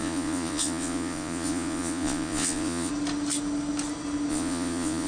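Cabin noise of an Airbus A330-200 taxiing after landing: a steady hum with one constant low drone tone over a rumble, broken by a few short sharp clicks.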